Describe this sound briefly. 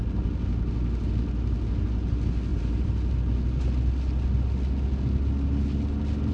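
Heavy rain falling on the roof of a moving van, heard from inside, over a steady low engine and road rumble.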